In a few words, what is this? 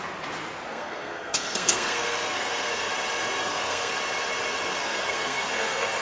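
turning machine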